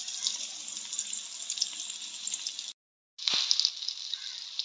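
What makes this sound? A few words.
frying fish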